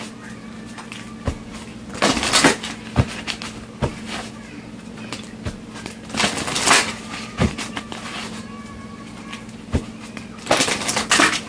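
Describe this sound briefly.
Tarot cards being shuffled by hand: irregular soft riffles and sharp card taps.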